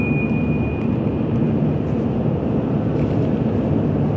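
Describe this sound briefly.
Steady low rumble of an underground metro station concourse.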